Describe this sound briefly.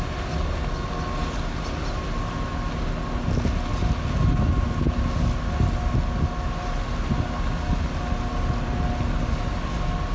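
Steady hum of a berthed long-distance car ferry's onboard machinery, several held tones over a low rumble.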